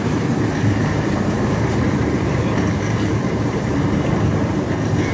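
Industrial soft-brush potato washing machine running, a steady mechanical noise with water spraying.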